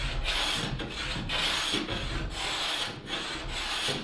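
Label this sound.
hand plane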